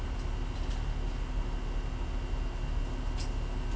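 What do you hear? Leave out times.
Steady low rumble of background noise, with a few faint, sharp clicks scattered through it.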